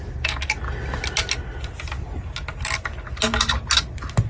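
A few light, scattered metallic clicks and knocks from a Remington Model 10 pump shotgun's action being worked slowly, with a shell being fed through it.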